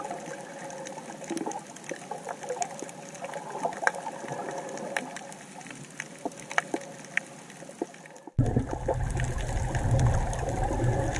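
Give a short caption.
Underwater sound of hookah divers breathing through their regulators, exhaled air bubbling and gurgling, with scattered sharp clicks.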